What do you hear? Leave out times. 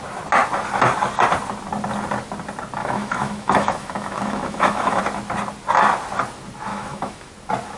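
Plastic top cover of a mini washing machine being pried and worked loose by hand and with a screwdriver: irregular clicks, knocks and scrapes of the plastic latches and panel shifting.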